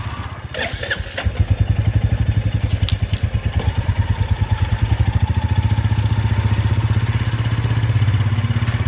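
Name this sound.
motorbike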